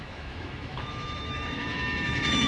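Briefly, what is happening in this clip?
Big Thunder Mountain Railroad's mine-train roller coaster approaching and growing louder.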